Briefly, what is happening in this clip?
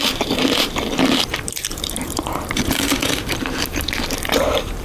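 Close-miked eating: bites and crunchy chewing of toasted garlic bread topped with tomato sauce and egg. The crunching comes in bursts, with quieter chewing between.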